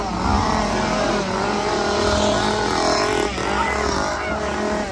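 Petrol chainsaw engine revving over and over, its pitch rising and falling, then dropping away near the end.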